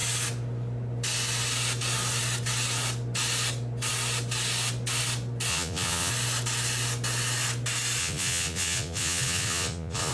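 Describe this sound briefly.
Gravity-feed airbrush spraying pearlized gold paint in light passes: a steady hiss of air and paint, cut by many brief stops, over a steady low hum.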